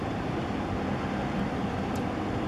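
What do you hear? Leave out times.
Steady low rumble of a large container ship moving past at close range, mixed with wind and water noise.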